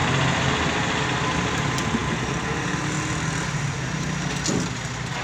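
Tractor's diesel engine running steadily as its mounted lifting arm raises a heavy tree stump.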